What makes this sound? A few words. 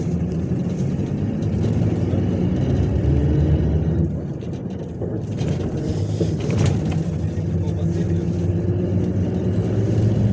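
bus engine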